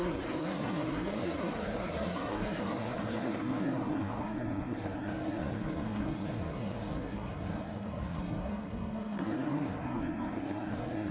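A vehicle engine running steadily with a constant hum. The sound starts abruptly, has a brief break about nine seconds in, and cuts off suddenly near the end.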